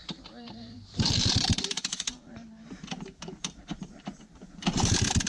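Yamaha YZ250 two-stroke single-cylinder engine kicked over twice with the spark plug out, each kick spinning the crank for about a second with a rapid pulsing rush of air from the plug hole. This is a spark and compression check on a bike that will not start.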